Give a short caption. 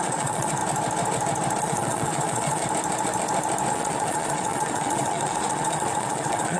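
Electric sewing machine running steadily, chain-stitching a row of small quilt pieces fed through one after another.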